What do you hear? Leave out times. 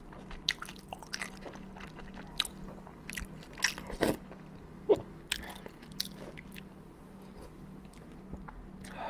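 Close-miked eating of dumpling soup.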